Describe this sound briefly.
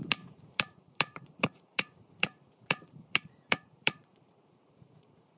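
Heavy knife chopping meat on a wooden block.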